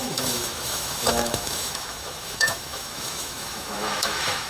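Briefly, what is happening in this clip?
Plastic wiring connectors being unlatched and pulled from the back of a Mercedes A-Class head unit: scattered sharp clicks and small rattles.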